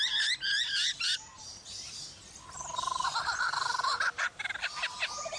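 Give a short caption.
Male superb lyrebird singing in full tail-fanned display: a fast run of repeated rising whistled notes.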